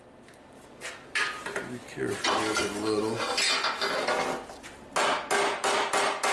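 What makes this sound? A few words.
hammer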